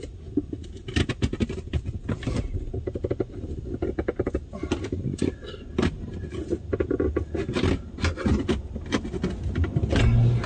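Irregular small clicks, taps and rustles of hands working plastic dash trim and wiring, with a louder knock near the end.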